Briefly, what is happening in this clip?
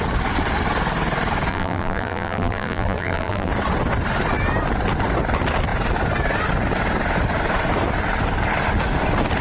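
A light helicopter lifting off close by, its engine and main rotor running loud and steady.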